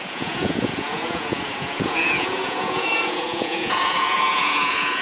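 Quadcopter drone's electric motors and propellers buzzing with a steady high whine; the sound changes abruptly about three and a half seconds in as a different drone is heard.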